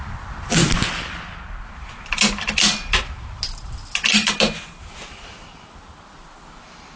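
A .22 LR Bergara B14R bolt-action rifle fires a single sharp shot about half a second in. Two quick clusters of metallic clicks follow as the bolt is worked open and then closed to chamber the next round.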